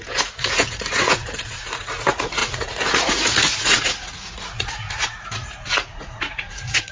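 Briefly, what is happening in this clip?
Packaging being torn open and crinkled by hand, in a string of irregular rips, crackles and sharp clicks.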